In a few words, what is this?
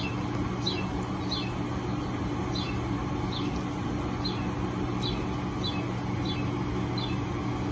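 bird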